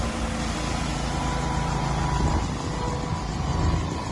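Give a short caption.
Smuggler Strata amphibious boat's engine running steadily as the boat drives out of the surf and across sand on its wheels.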